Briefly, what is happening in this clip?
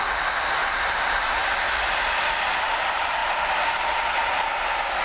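Container freight train wagons rolling past: a steady, continuous noise of steel wheels running on the rails.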